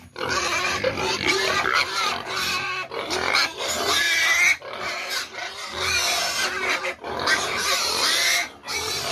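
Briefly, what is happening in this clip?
A pen of hybrid fattening pigs grunting and squealing over one another almost without pause as they crowd the feeding trough, hungry at feeding time.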